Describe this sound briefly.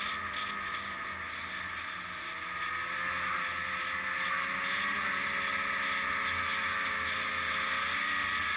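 Snowmobile engine running under way, its pitch rising and falling with the throttle.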